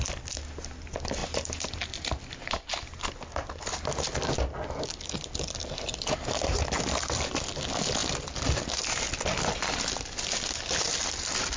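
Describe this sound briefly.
Plastic shrink wrap being torn and peeled off a Blu-ray case.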